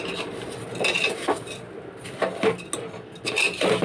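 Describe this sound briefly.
A metal spoon scraping and clinking against a stainless steel pot as whole amla (Indian gooseberries) and sugar are stirred together.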